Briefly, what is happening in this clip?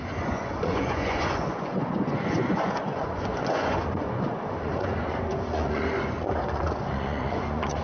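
A car bonnet being opened: rustling and clicks.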